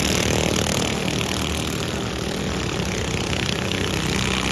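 Several junior sprint cars' small engines running together at racing speed, their pitches rising and falling as the cars go through the turns.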